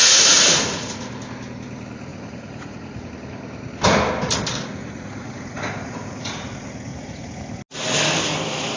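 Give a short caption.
Long steel bars being handled on a pile of rebar.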